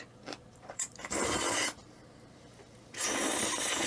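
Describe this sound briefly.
Close-up mouth sounds of eating jjajang kalguksu noodles and fresh geotjeori kimchi: chewing and crunching, broken by about ten loud, short bursts of eating noise spread across the stretch.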